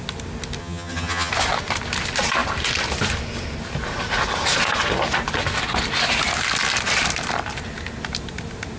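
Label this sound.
book pages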